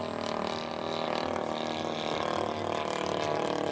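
Engine of a radio-controlled scale model airplane running steadily in flight, a continuous buzzing drone.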